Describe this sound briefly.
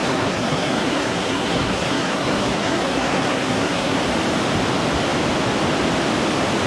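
The flood-swollen Winooski River rushing over falls and rapids: a steady, unbroken rush of water.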